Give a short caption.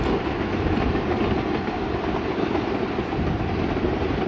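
Narrow-gauge double Fairlie steam locomotive hauling coaches, a steady, continuous running rumble of the train on the track.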